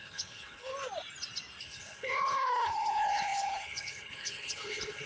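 Two faint animal calls: a short one about a second in, then a longer one that falls in pitch over about a second and a half.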